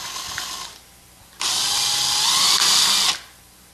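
Cordless drill running in short bursts as it bores a hole through the bottom of a plastic water bottle: a brief, quieter run that stops about a second in, then a longer, louder run that stops a little after three seconds.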